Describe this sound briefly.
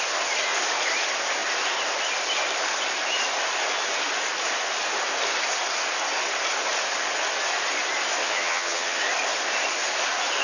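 Steady heavy rain falling, an even unbroken hiss.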